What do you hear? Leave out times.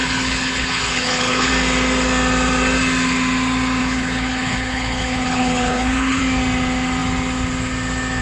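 Walking excavator's engine and hydraulics running with a steady, even hum that briefly shifts in pitch a few times.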